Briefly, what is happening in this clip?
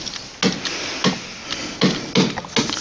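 Stylus tapping and clicking against a pen-input screen while writing out an equation by hand.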